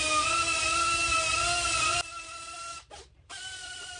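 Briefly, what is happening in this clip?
Cordless power tool's electric motor whirring: two longer runs that spin up in pitch and hold.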